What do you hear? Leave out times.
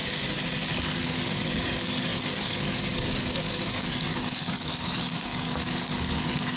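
Beef burger patty topped with cheese sizzling in hot fat in a frying pan.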